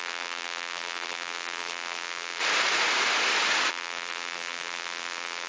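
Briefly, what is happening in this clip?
Dry Run Falls, a small waterfall dropping over stepped rock ledges into a pool: a steady, even rush of falling and splashing water.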